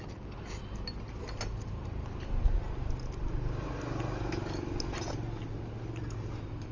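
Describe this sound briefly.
Metal spoons, chopsticks and a small stainless steel condiment container clinking against ceramic bowls as people eat noodles.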